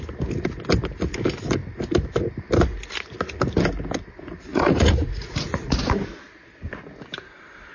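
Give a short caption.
Handling noise.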